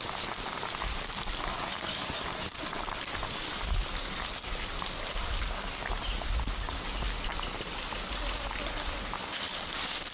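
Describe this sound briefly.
Pot of soup simmering over a wood fire: a faint bubbling with scattered small pops and crackles.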